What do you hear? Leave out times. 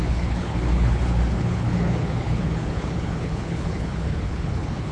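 Hitachi diesel-electric locomotive running as it creeps slowly over the bridge under test load.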